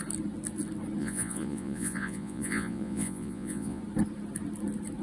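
Cat gnawing and chewing on a homemade dried tuna stick: faint, irregular crunches and clicks, several a second, with one sharper crack about three and a half seconds in, over a steady low hum.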